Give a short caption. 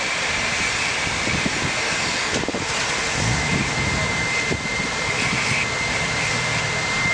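Car engines running, over a steady loud roar with a thin high whine held for most of the time.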